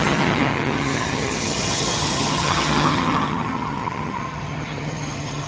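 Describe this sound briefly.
A vehicle going by in the street.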